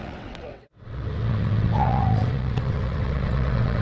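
After a brief drop-out about a second in, a fire engine's diesel engine runs with a steady low hum as the truck approaches.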